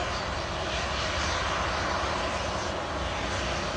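Jet engines of a Delta airliner taxiing on the runway: a steady, even engine noise with a low rumble underneath.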